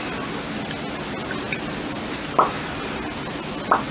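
Two short, wet lip smacks about a second apart in the second half, as freshly applied lipstick is pressed between the lips, over faint room hiss.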